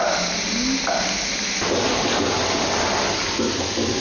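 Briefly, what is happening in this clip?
Preserved mustard greens (yancai) and green chilies stir-frying in a hot wok.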